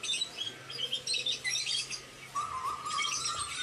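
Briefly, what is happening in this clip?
Birds chirping and calling throughout.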